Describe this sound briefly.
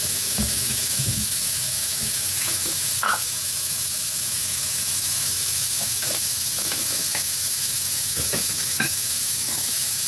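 Shaved beef searing on high heat in a frying pan with mushrooms and vegetables, a steady sizzle, broken by a few sharp knocks.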